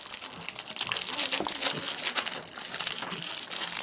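Plastic ice cream wrappers crinkling and crackling as they are handled and pulled open, a quick run of fine crackles throughout.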